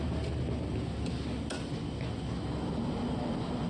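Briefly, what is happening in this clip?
Meat cleaver chopping through chicken onto a wooden chopping block.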